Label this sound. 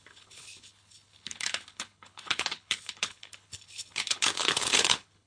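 paper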